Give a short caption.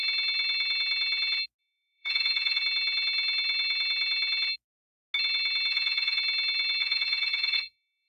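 A telephone ringing in four long, trilling rings with short pauses between them.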